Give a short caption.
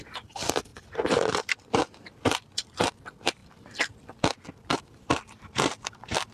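Crunching and chewing of frozen matcha ice slices topped with passion fruit seeds, picked up close by a clip-on microphone.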